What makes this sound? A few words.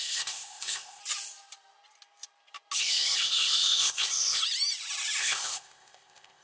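angle grinder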